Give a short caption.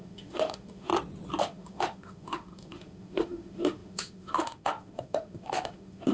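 Close-miked crunching and chewing of dry baked clay discs (edible Punjabi clay, "Punjab ki mitti").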